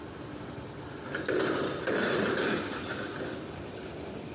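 Two clanks of metal striking metal, about half a second apart, each ringing briefly.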